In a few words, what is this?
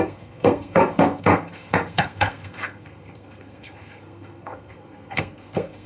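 knife cutting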